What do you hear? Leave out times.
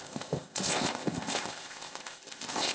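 Sheet of paper rustling and crinkling with scratchy clicks as a hamster scrabbles over it. The sound comes in irregular spells with a few short pauses.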